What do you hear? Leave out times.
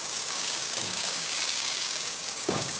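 Garden hose spraying a jet of water onto a concrete pen floor and a pig: a steady spattering hiss.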